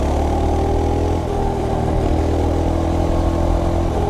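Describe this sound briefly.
Coleman mini bike's single-cylinder four-stroke engine running steadily at speed while riding, its pitch rising gently in places as the revs climb.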